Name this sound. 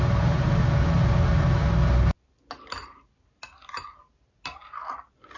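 spoon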